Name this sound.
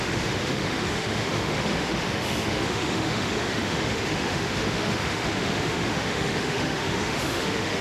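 stream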